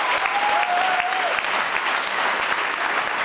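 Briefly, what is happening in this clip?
Audience applauding.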